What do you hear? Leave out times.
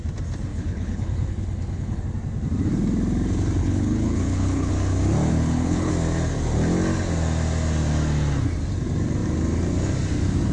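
Quad-bike (ATV) engine revving up and down while riding over rough sandy ground.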